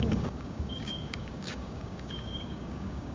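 A faint, short, high beep repeating about every second and a half, with a few light clicks among the beeps.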